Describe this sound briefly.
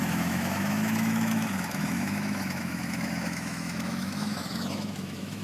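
Engines of a Polaris RZR 800 side-by-side and the tow-behind rough-cut mower it pulls, running steadily under load while mowing a field, the engine note wavering up and down.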